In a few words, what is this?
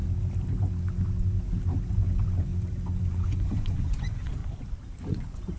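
trolling motor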